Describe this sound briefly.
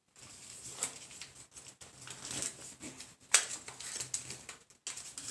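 A sheet of paper being folded by hand into a paper box, with short, irregular rustles and crinkles as it is creased and pressed flat.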